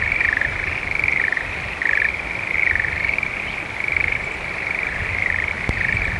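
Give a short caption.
A chorus of frogs calling from flooded rice paddies: many overlapping, fairly high-pitched croaks repeating without a break.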